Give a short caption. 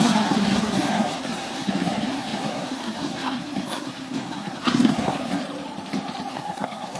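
Motorcycle engine running as the bike is ridden slowly under a load of about 300 kg of iron.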